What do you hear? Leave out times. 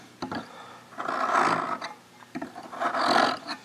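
Steel hook blade being drawn back and forth across a bench-mounted file in about four long strokes, a rough rasping with the blade chattering against the file.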